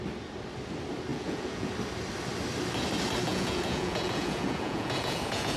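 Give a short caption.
A container freight train hauled by a JR Freight EF210 electric locomotive approaching and passing at speed.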